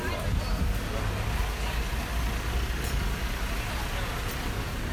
Soundscapes > Urban
Street Ambience, Bangkok, Thailand (Feb 22, 2019)
Urban soundscape recorded in the streets of Bangkok, Thailand, on February 22, 2019. Captures the noise of traffic, pedestrians, street vendors, and the general city atmosphere.
ambience, Bangkok, field, noise, pedestrians, recording, Thailand, traffic, urban, vendors